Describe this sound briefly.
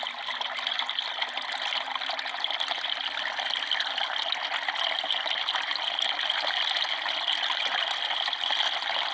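Water standing on river ice trickling and gurgling as it drains down through a small hole in the ice, like a bath emptying.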